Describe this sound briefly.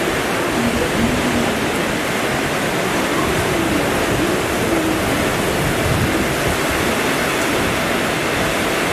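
Torrential downpour: heavy rain pouring down as a dense, steady roar.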